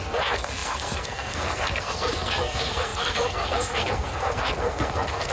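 Dogs and puppies running along a gravel lane: dog panting and small whimpering chirps from a running puppy, over irregular crunching steps on gravel.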